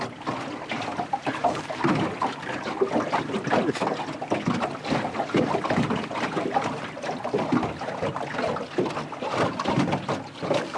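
Close, irregular rustling and crackling of a camouflage jacket and cedar branches rubbing and brushing against the camera, with many small clicks and no steady tone.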